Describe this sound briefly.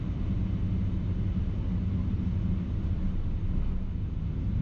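Steady hum inside the cabin of a Boeing 777-200ER.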